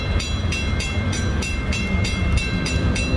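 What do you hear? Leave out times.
Long Island Rail Road DE30AC diesel-electric locomotive approaching, its engine rumbling and growing louder as it nears.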